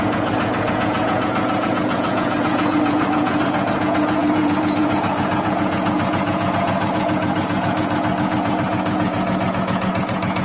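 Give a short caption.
Wire nail-making machine running.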